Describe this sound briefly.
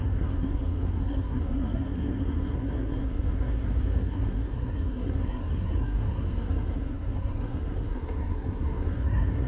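Motorcycle engine and wind noise heard from the rider's seat while cruising steadily along a lane.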